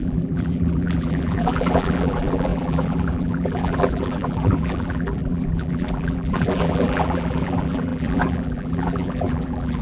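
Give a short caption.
Underwater ambience: a continuous wash of bubbling, trickling water with many small scattered crackles over a low, steady hum.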